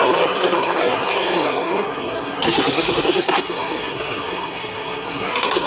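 Performance soundtrack of dense noise played from portable amplifiers, with two short stretches of rapid rattling pulses.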